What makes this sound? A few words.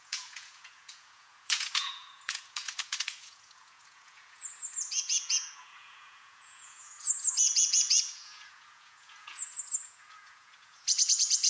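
songbird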